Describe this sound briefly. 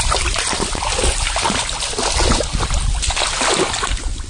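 Shallow muddy water splashing and sloshing in an irregular run of small splashes and drips, as hands grope through it for fish and lift them into a metal pot.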